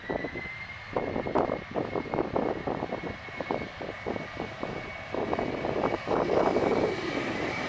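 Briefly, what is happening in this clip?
Embraer 190's General Electric CF34 turbofans spooling up to take-off power.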